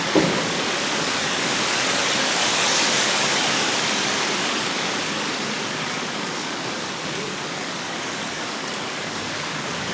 Monophonic's Capture of Rain in Paris with a lot of circulation cars/bus/etc...